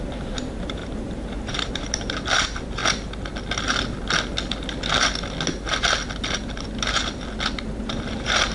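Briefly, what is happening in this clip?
Plastic Gear Cube puzzle, a replica of Meffert's Gear Cube, being turned quickly by hand during a solve. The interlocking gears give rapid clicking and rattling in irregular bursts.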